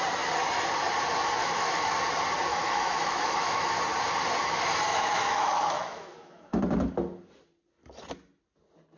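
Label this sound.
hair dryer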